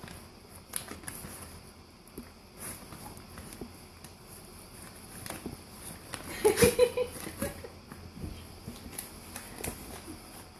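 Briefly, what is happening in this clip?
A golden retriever tearing and crinkling newspaper coupon inserts with its teeth, in short uneven bursts of ripping and rustling paper.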